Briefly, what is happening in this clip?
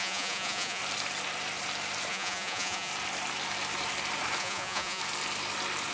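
A few light knocks over a low steady hum.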